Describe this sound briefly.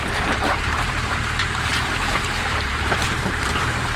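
Nissan Patrol engine running steadily at low revs, heard from inside the cabin, with scattered knocks and rattles as the 4x4 crawls over rough, stony ground.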